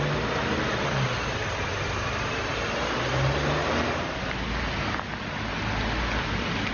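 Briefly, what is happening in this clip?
Road traffic: cars driving past on a wet street.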